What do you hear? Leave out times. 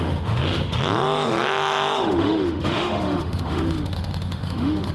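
Formula Offroad competition buggy's V8 engine revving hard, its pitch climbing and dropping over and over under heavy throttle.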